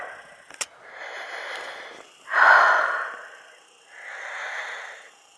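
A person breathing close to the microphone: three audible breaths, the middle one loudest, with a short click a little under a second in.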